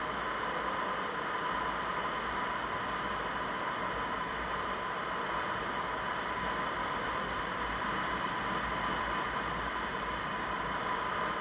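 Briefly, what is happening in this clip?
Steady rush of airflow over a Zugvogel 3a glider in unpowered flight, with a steady whistling tone running through it.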